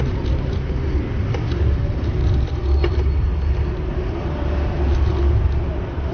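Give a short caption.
Steady low rumble of a vehicle in motion.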